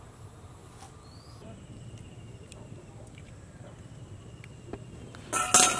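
A short loud metallic clatter with ringing, about five and a half seconds in, from a metal kadhai as cooking oil is poured into it. A faint high insect buzz and a few light clicks sit behind it.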